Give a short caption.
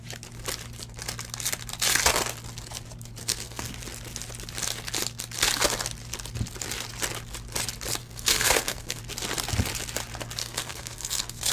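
Foil wrappers of Donruss football card packs being torn open and crumpled by hand.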